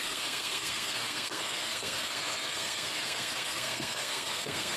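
Sliced bell peppers, tomato and onion sizzling steadily in oil in a stainless steel pot, with a few sharp ticks scattered through it.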